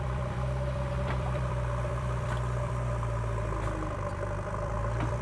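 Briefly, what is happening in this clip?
JCB 3DX backhoe loader's diesel engine running while it pushes and levels soil with its front bucket. The engine note shifts up and down in pitch and loudness as the machine works.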